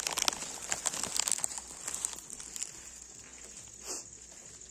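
Light rustling and crackly clicks, thinning out after about two and a half seconds, then one soft thud about four seconds in.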